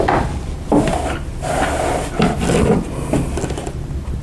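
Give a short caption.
Quilt fabric being shifted and rubbed at the sewing machine's presser foot, with a few light clicks as the thread is cut; the machine itself is not stitching.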